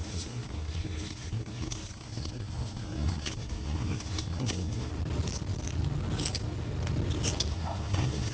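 Crackling clicks from a foot as a finger presses a reflexology area lying near the bone, a crackling the presenter counts among the signs of a dysfunctional reflexology area. It is heard from a video playback over a loud low hum and hiss, and cuts off suddenly near the end.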